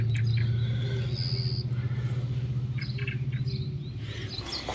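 Birds chirping in short high calls over a steady low pulsing drone, which fades out near the end.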